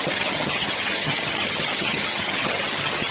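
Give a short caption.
Heavy rain falling.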